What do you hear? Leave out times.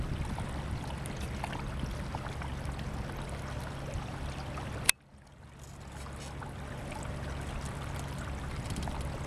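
Minn Kota 50 lb-thrust electric trolling motor humming steadily as it pushes a Zodiac inflatable dinghy, with water rushing and lapping along the hull. The sound breaks off abruptly and restarts a few times.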